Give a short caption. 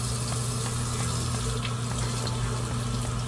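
Bathroom tap left running: a steady, unbroken rush of water with a low hum beneath it.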